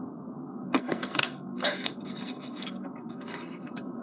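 Football trading cards being handled in a stack: a few short papery slides and flicks about a second in and again near two seconds, then faint scattered ticks.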